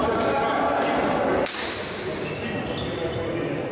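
Echoing voices of players and onlookers in a sports hall during an indoor futsal match, with a ball bouncing on the hard court floor. The sound drops suddenly just under two seconds in.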